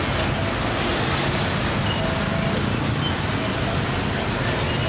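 Steady low rumble of street background noise, with a few brief faint high tones scattered through it.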